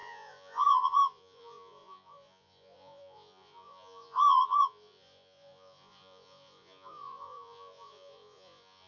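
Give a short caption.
Local zebra dove (perkutut) singing.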